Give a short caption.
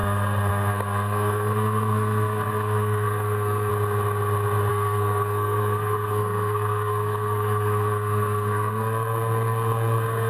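Jet ski engine running at speed close to the microphone: a steady drone that steps up and down in pitch several times as the throttle changes.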